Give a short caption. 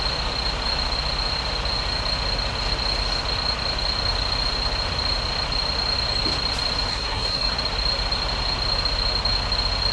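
Semi truck's diesel engine running steadily at low speed while the tractor-trailer backs up, with a constant high-pitched tone over it.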